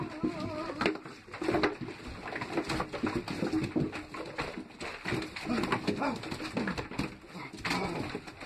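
A person's wordless voice sounds, hums and sighs, going on and off, with scattered clicks and knocks from handling.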